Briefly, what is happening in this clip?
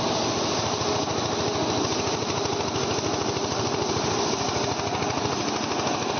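Diesel-powered paddy threshing machine running steadily with a rapid, even rattle as its wire-toothed drum threshes hand-fed rice stalks.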